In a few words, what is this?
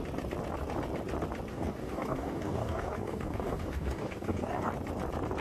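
tractor engine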